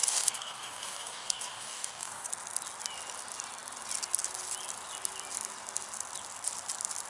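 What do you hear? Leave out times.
Birch-bark tinder and dry twigs catching alight and crackling.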